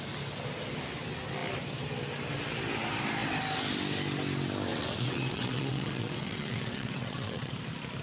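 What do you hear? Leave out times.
Road traffic: vehicle engines and tyre noise.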